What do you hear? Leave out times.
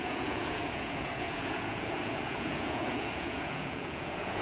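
Blue Angels jets passing overhead in formation, a continuous loud jet roar.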